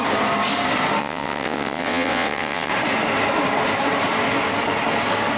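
Loud, steady rumbling background noise with faint voices in it, cutting in and out abruptly.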